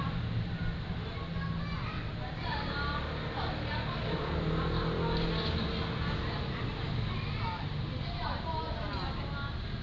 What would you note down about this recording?
In the street, In front of the traditional architecture, Traffic Sound